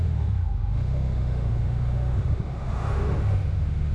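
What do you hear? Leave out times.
Small Suzuki motorcycle being ridden along a road, its engine running steadily under a low rumble of road and wind noise.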